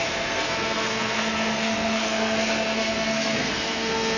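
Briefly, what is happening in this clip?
Horizontal hydraulic waste paper baler plant running: a steady machine drone with several held tones over a loud, even noise.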